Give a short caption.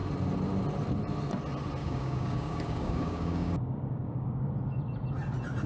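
An engine running steadily.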